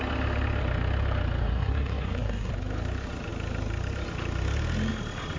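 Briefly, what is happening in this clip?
Engine of a homemade 4x4 tractor running steadily while it drives and works its front loader into a soil heap.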